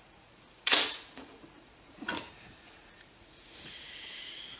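Sharp clicks of small sewing-machine tension parts being handled on a workbench: a louder one about a second in and a smaller one past the middle, then a soft rustle near the end.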